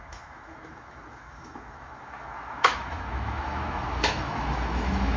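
Sharp clicks of wiring-harness connectors being pushed onto their terminals, one loud click about three seconds in and a smaller one a second or so later, over quiet handling noise.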